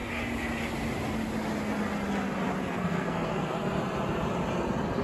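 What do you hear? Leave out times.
Eurofighter Typhoon fighter jet's twin turbofan engines as it flies past, the jet noise growing louder through the pass, with a tone that slowly falls in pitch.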